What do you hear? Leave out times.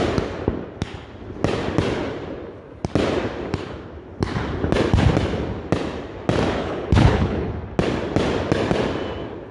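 Ground-launched consumer fireworks firing in a rapid barrage.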